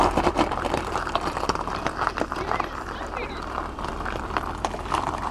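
Jeep Wrangler crawling over loose rock at low speed: many irregular crunches and clicks of tyres and gravel over a low, steady engine rumble.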